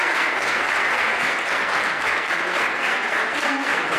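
Audience applauding: a steady wash of many hands clapping, with separate claps standing out more toward the end.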